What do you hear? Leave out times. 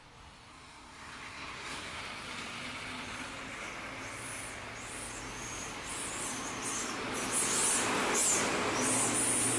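City bus passing along the street.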